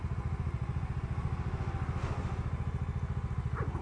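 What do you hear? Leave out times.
Bajaj Dominar's single-cylinder engine idling steadily while the motorcycle is stopped.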